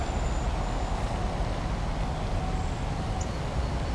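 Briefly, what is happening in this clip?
Steady low outdoor rumble with a bird singing over it.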